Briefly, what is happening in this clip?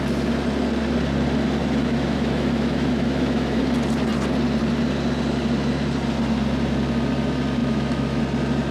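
TYM compact tractor's diesel engine running at a steady speed with an even, unchanging hum.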